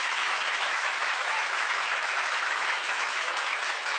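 Audience applauding: loud, dense, steady clapping from many hands.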